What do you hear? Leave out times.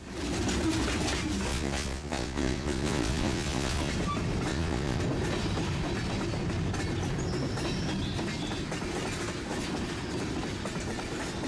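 HO scale model train running over a trestle bridge on a model railroad layout: a steady rolling rumble with fast fine clicking from the wheels on the track.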